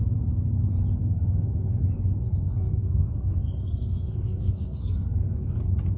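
Steady low outdoor background rumble, with a small songbird's quick run of high chirps about halfway through.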